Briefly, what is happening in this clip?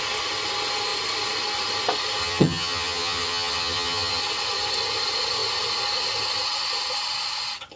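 Toilet tank refilling after a flush.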